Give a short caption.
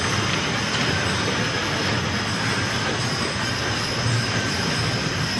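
Steady rumble of Belgian draft horse teams and their wagons moving around a dirt show ring: wagon wheels rolling and hooves, with no distinct single event.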